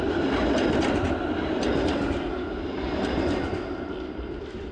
Sound effects > Vehicles
Tram00042791TramPassing
city, field-recording, tram, tramway, transportation, vehicle, winter